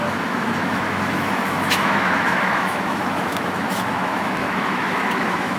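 Steady outdoor background noise of road traffic, with a few faint clicks about one and a half and three and a half seconds in.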